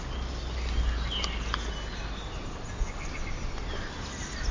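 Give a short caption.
Small birds chirping and trilling here and there, with irregular low thumps and rumbles on the microphone.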